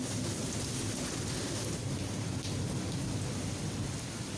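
Heavy rain pouring steadily onto a paved courtyard and plant pots, with a steady low rumble underneath and a few sharp drip ticks.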